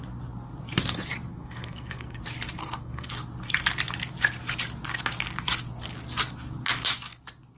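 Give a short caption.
Purple slime being pressed, stretched and squeezed by hand: a dense, irregular run of small crackling pops and squelches as air pockets in the slime burst.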